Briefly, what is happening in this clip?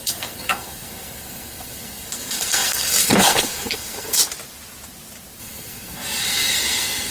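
An angler's handling noises inside an ice-fishing hut: a few light clicks.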